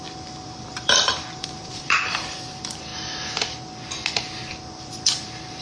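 A few light clinks and knocks from a drink can and a hookah hose being handled, the loudest about half a second in.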